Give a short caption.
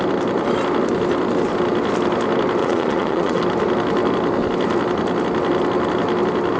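Forge blower running with a steady whirring hum, forcing air into a charcoal fire.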